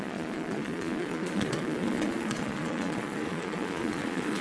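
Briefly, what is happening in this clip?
H0-scale model train, two electric locomotives pulling a string of passenger coaches, rolling along the track.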